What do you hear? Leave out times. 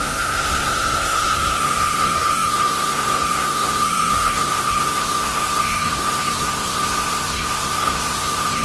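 Cockpit noise of a Symphony light aircraft landing: a steady rushing hiss of engine and airflow.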